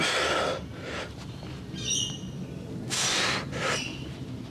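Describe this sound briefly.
A lifter's forceful breaths during heavy barbell bench press reps.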